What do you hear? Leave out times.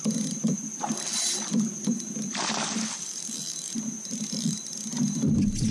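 A largemouth bass is being played from a fishing kayak: boat and water noise with scattered clicks and knocks.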